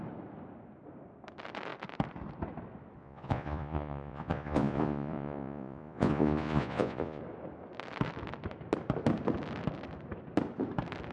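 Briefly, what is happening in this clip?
Fireworks going off: volleys of crackling bursts and pops. They fade into a short lull.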